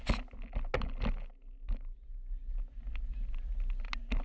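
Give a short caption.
Riding a bicycle: a steady low rumble of wind on the microphone, broken by frequent sharp rattles and knocks from the bike over the road surface.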